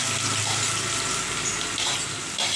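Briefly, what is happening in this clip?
Hot oil sizzling as chopped onions are scraped into it from a steel plate, the oil already tempered with mustard seeds and cumin.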